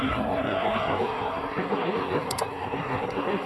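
Passenger train coaches running past close by, a steady loud rumble of wheels on the track.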